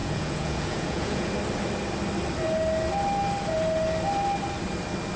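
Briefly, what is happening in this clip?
Steady drone of a moving vehicle.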